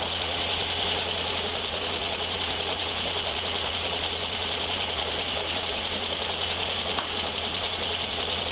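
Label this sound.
car engine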